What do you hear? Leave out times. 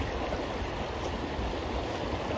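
River water running steadily, an even rushing.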